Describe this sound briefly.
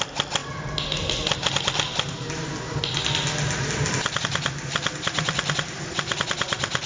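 Airsoft rifles firing in repeated full-auto bursts.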